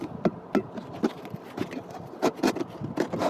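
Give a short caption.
A knife cutting a plastic jerry can: irregular scraping and sawing strokes mixed with many sharp clicks and knocks.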